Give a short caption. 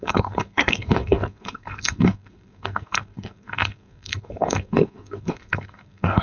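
Close-miked chewing of milk chocolate with whole hazelnuts and almonds: quiet, wet mouth sounds with small crunches as the nuts break.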